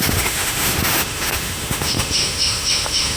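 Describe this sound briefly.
A metal spoon scraping and knocking against an aluminium karahi while frying onion and spices are stirred.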